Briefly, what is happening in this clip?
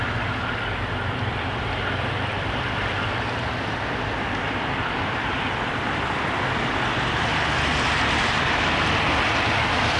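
A train passing through the station: a steady rush of wheel and rail noise over a low rumble, holding without a break.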